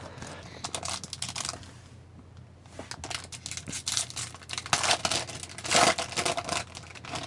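The foil wrapper of an Upper Deck Allure hockey card pack is crinkled and torn open by hand, in bursts of rustling and tearing. The loudest tearing comes a little past the middle.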